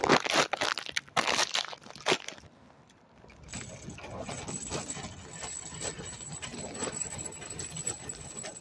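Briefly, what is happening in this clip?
Shopping cart rolling along a city sidewalk, its wheels and wire basket rattling steadily, under general street noise.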